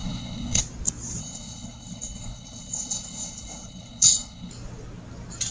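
Two sharp clicks about three and a half seconds apart, the first much the louder, with a few fainter ticks near the end over faint hiss.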